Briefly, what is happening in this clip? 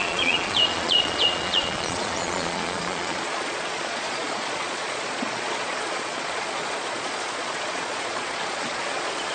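Small waterfalls and an alpine brook running steadily.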